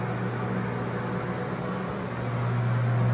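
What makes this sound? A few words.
hum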